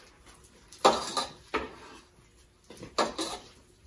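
Green papaya being shredded with a small grating machine: a few short scraping strokes about a second apart, with a pause in the middle.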